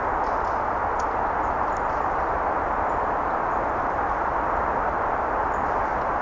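Woodland ambience: a steady rushing background hiss, with faint, very high chirps of small birds scattered through it and a couple of light clicks.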